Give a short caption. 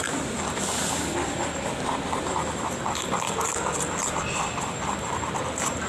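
Two white rabbits chewing green vegetable pieces: faint crisp crunches and snips from their teeth, coming in irregular quick runs.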